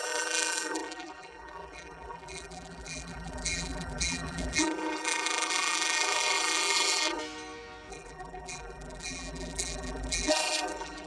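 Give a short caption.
A diesel locomotive's multi-note air horn blows a series of long blasts for a grade crossing as the train approaches.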